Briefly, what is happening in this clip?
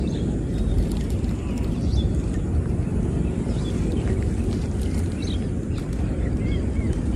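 Outdoor ambience.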